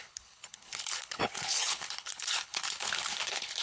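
A trading-card pack's wrapper torn open and crinkled by hand: after a short pause, a run of crackling and crinkling starts about a second in and carries on as the wrapper is peeled off the cards.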